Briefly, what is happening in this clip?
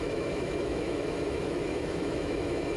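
Steady jet turbine noise with a constant high-pitched whine.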